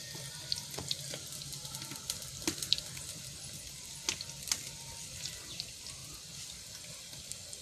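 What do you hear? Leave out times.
Sliced onions sizzling in hot oil in a clay pot, a steady frying hiss.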